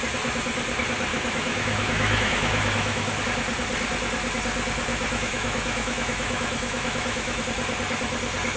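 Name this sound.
spray gun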